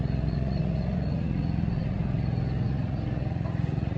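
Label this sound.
rumble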